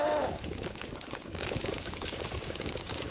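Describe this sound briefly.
Mountain bike riding on a dirt trail: a steady crackling rush of tyres rolling over the ground, with many small clicks and rattles from the bike.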